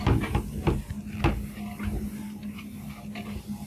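Cloth wiping marker writing off a whiteboard: a few sharp knocks and rubs in the first second and a half, then softer, steady rubbing. A low steady hum runs underneath.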